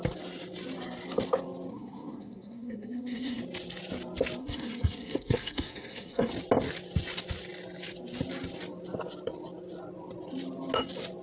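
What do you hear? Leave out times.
Dough being rolled out with a wooden rolling pin and shaped by hand on a table: scattered knocks and taps of the pin against the tabletop, over a low steady hum.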